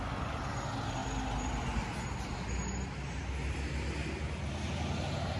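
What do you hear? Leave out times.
Heavy road traffic with trucks passing.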